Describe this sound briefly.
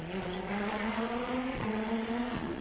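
A rally car's engine revving hard out of sight, its pitch climbing and dropping back several times as it shifts gear, with a few sharp cracks along the way.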